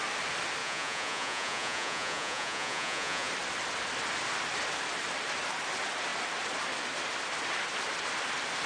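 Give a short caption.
Steady rain falling: an even, unchanging hiss.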